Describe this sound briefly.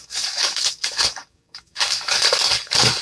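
Brown paper mailer crinkling and rustling in irregular bursts as it is pulled open and a hand rummages inside.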